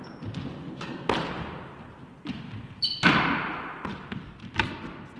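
A squash ball smacking against the walls and floor of a squash court: a handful of sharp, echoing hits spaced a second or so apart, the loudest a little past two and a half seconds in, with brief high squeaks of shoes on the court floor.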